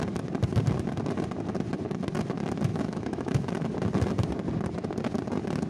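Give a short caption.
Dense aerial fireworks barrage: many shell bursts and crackles following so closely that they merge into a continuous rumble, with sharp bangs standing out.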